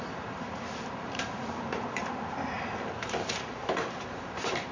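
Scattered light clicks, knocks and rustling from hands handling tools, cans and a shop rag at a workbench, with about five small knocks spread through.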